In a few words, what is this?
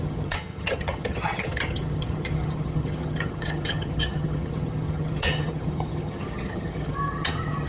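brake springs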